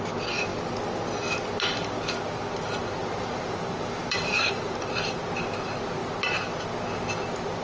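Chopsticks tapping and scraping against a small metal frying pan as dark caramel sauce is scraped out into a pot: three sharp clinks about two seconds apart over a steady low hiss.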